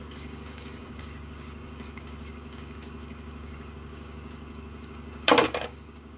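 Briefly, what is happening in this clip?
Steady low background hum.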